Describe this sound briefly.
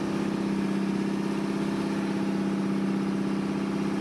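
Outrigger boat's inboard engine running steadily under way, a loud, even drone whose pitch does not change.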